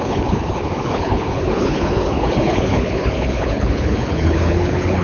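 Road traffic running steadily, with a heavier low engine rumble building about four seconds in.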